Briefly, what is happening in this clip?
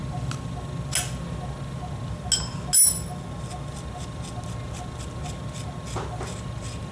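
A metal 10 mm wrench clinking against the propeller nut of an OS 46AXII model aircraft engine while the nut is being loosened. Sharp clicks and knocks.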